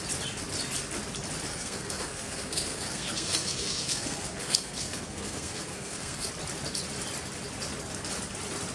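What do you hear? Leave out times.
A metal striker scraped again and again down a ferrocerium fire-starter rod, throwing sparks at cotton tinder: short, irregular rasping scrapes over a steady background hiss.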